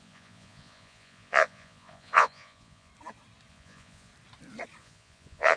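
German Shepherd puppy barking in drive at a decoy: three loud, sharp barks, about a second in, a second later, and near the end, with a couple of fainter ones between.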